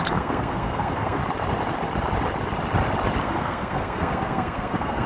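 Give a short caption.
Wind buffeting the microphone of a moving vehicle, with engine and tyre noise underneath as it drives along a rough road.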